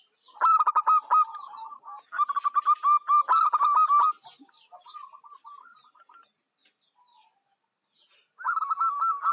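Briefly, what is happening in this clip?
Zebra dove (perkutut) cooing: loud bouts of rapid, stuttering coo notes repeated over and over with short pauses between them.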